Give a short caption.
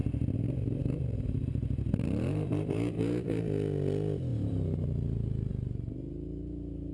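Kawasaki KFX700 ATV's V-twin engine through an aftermarket Muzzy Super Pro exhaust, revving up and backing off again and again under riding.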